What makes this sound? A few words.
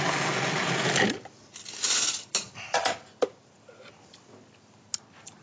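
food processor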